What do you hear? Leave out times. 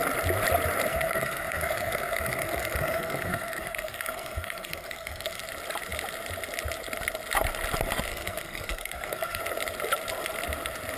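Muffled underwater sound picked up through a GoPro's waterproof housing.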